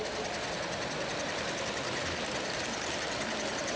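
Model electric trains running on the layout's track: a steady whir with a fast, even clatter of wheels on rail, growing a little louder as the model steam locomotive and its passenger cars pass close by.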